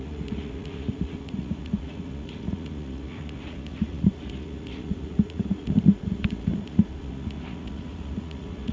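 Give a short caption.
A steady low hum, with irregular soft bumps and knocks from a handheld phone being moved about and carried.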